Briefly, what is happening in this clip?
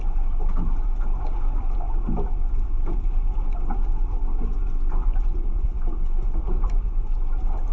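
Steady low rumble of a small boat's outboard motor running, with scattered light knocks.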